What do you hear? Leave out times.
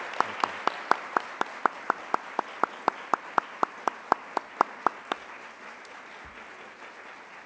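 Audience applauding.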